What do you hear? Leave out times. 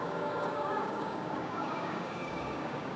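Echoing ambience of a large glass-roofed indoor hall: a steady din of distant voices and footfall noise.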